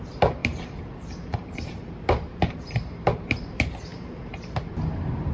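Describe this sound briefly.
A plastic spatula mixing rice seasoned with sesame oil in a clear plastic bowl, making sharp, irregular clicks and taps as it knocks and scrapes against the bowl.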